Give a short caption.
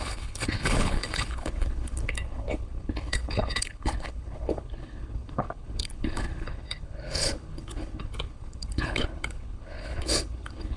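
Metal spoon and fork clinking and scraping against a bowl of bakso meatball soup, many separate clicks, with chewing in between.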